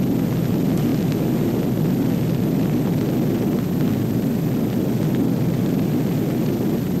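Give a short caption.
Steady low drone of a propeller bomber's piston engines heard inside the aircraft in flight, an even rumble with no change in pitch or level.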